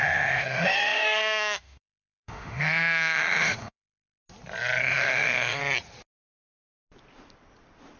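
Sheep bleating: three long calls with short silent gaps between them.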